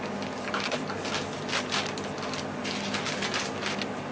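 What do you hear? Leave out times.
Short scratchy rustles and light scrapes of hand work at a bench: a brass hammer head being handled on its wooden handle and a foam brush wiping finish onto the handle over paper.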